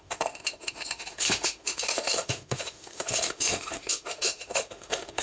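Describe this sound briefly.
Irregular clicks, clinks and rattles of hand tools and metal parts as a recessed downlight fitting is taken apart by hand: wires being cut, a screwdriver working the fixings, and the thin aluminium reflector being handled.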